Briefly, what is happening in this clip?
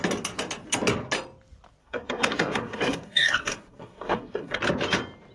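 Flatbed trailer strap winches being cranked tight with a winch bar.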